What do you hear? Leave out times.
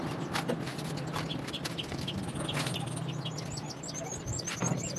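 Scattered light clicks and taps from handling a folding ruler and marker against an old refrigerator's side panel while measuring and marking it out.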